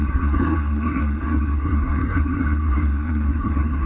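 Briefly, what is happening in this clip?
Wind noise on the microphone of a bicycle-mounted camera during a fast road-bike descent: a steady, loud low rumble with a steady hum over it.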